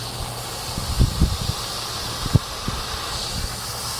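Garden hose spray nozzle running, a steady hiss of water spraying onto wood-chip mulch around the base of a freshly planted perennial to soak its roots, with a few soft low thumps.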